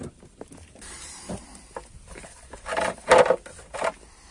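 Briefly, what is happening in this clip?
Plastic creaking and cracking in scattered sharp snaps as a car tyre presses down on a yellow plastic hard hat.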